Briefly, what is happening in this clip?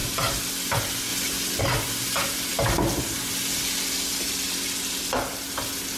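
Sliced sausage sizzling in a nonstick frying pan, with a steady hiss, while metal tongs turn the pieces and clack and scrape against the pan about a dozen times at irregular intervals.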